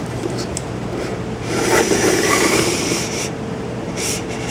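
Soft rustling handling noise for about a second and a half, starting about two seconds in, as the laptop's lid is pushed further open. A faint steady hum lies underneath, and a couple of faint clicks come near the end.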